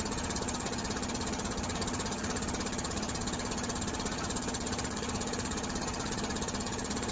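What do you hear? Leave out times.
Pescara free-piston air compressor running with a rapid, steady pounding beat.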